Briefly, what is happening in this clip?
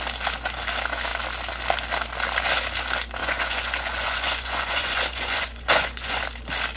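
Small plastic bags of diamond-painting drills crinkling as they are handled and sorted.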